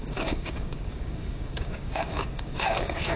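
A utensil scraping and clicking faintly against the inside of a tin can as apple pieces in the pie filling are cut up. There are a few light metallic scrapes and taps, spread out over a few seconds.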